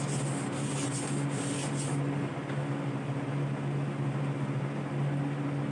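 Whiteboard duster rubbing across a whiteboard in a quick run of wiping strokes, stopping about two seconds in, over a steady low hum.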